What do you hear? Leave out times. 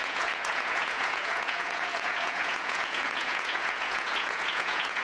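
Audience breaking into applause all at once and keeping up dense, steady clapping, with a voice or two faintly among it.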